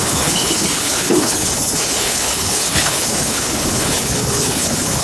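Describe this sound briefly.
Automatic linear edible-oil bottle filling and capping machine running.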